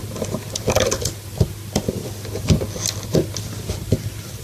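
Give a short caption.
Irregular small clicks and ticks of rubber loom bands being lifted off the plastic pegs of a Rainbow Loom with a crochet hook, as the finished figure is taken off the loom.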